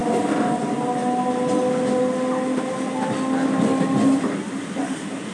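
Electric multiple unit (EMU) local train accelerating, its traction motors giving a whine of several steady tones over the noise of the running train. The whine fades out about four and a half seconds in.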